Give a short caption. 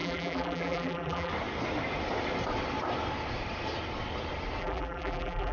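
Bulleid Battle of Britain class steam locomotive 34081 running past on the next track.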